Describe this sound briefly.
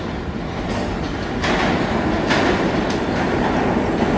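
R46 New York City subway train pulling into the station and slowing to a stop: a steady rumble of wheels on rail with a few sharp clanks, and whines that fall in pitch as it slows.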